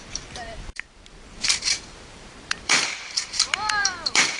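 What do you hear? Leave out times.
Ithaca Model 37 12-gauge pump shotgun firing.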